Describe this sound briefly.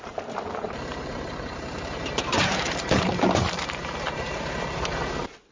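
A car tyre rolling over and crushing a run of objects, each a separate burst of crunching and cracking.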